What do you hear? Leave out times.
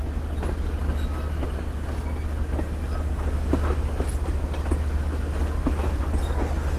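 Passenger train running along the track, heard from an open vestibule between cars: a steady low rumble with irregular clicking and clatter from the wheels on the rails.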